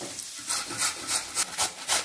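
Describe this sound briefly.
A carrot being grated on a stainless steel box grater standing on a wooden cutting board.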